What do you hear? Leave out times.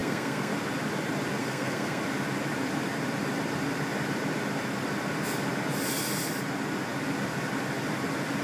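GE U23B diesel-electric locomotive's 12-cylinder GE FDL engine running steadily at throttle notch 6 under self load, heard inside the cab, with a steady hum under the loud mechanical noise.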